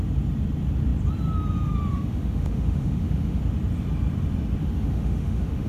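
Steady low rumble of an idling vehicle engine, with a faint thin whistle about a second in.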